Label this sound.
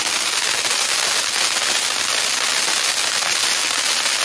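fountain firework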